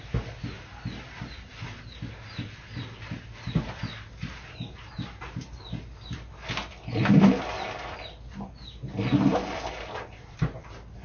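Animal sounds: a bird's short, high, falling chirps repeat about twice a second. From about halfway, louder lower calls come roughly every two seconds, of the kind heard from farm animals.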